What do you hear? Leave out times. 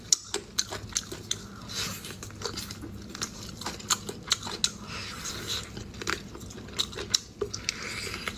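Close-miked chewing and biting on cooked pork rib pieces, as meat is gnawed from the bone: a dense, irregular run of sharp clicks.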